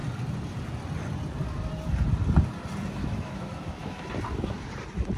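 Toyota Tacoma pickup's engine running at low speed as the truck crawls up a dirt mound, with wind buffeting the microphone.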